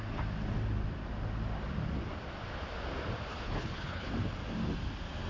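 Small aluminium boat's engine running steadily under a thick rush of falling water from a waterfall close ahead, with wind buffeting the microphone.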